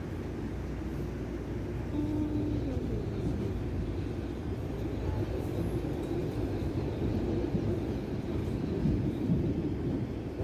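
Steady low rumble of a moving vehicle heard from inside, with faint voices in the background.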